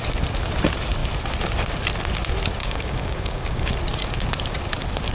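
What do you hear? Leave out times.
Wood campfire crackling with scattered sharp pops.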